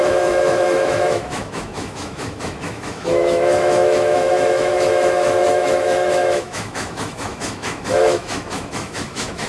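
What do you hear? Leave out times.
Five-chime steam whistles on Cumbres & Toltec K-36 narrow-gauge steam locomotives. First No. 489's Nathan 5 chime blows a series of long blasts and one short toot, with the locomotive's exhaust chuffing in between.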